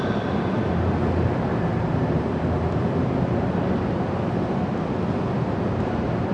Soundscapes > Urban
Evening on a street in downtown Portland. Various traffic, busses, and trains pass by as well as occasional pedestrians. Overall not a ton of activity, a quiet evening.